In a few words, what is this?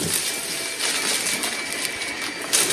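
vacuum cleaner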